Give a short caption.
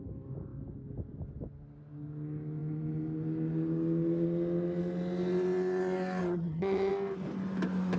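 Legends race car, powered by a Yamaha motorcycle engine, running laps on an oval track.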